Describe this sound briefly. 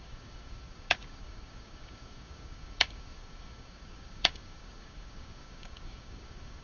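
Computer mouse clicking over near silence.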